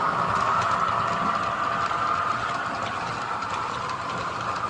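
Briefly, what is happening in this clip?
H0-scale model trains running on the layout's track: a steady rolling hum of wheels and motors, with faint clicks as wheels pass rail joints and points.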